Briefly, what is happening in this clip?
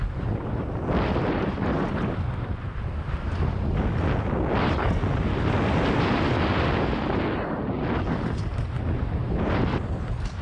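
Wind rushing over a helmet-mounted action camera's microphone as a mountain bike descends a dirt forest trail at speed, mixed with tyre and bike noise. It dips briefly a few times.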